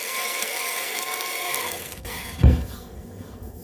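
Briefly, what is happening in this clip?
KitchenAid blade coffee grinder pulsed in a series of short bursts, its motor whine rising each time it spins up.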